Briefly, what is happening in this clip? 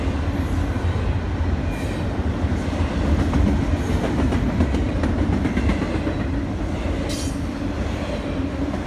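BNSF diesel locomotive's air horn blowing several blasts as the intermodal train approaches.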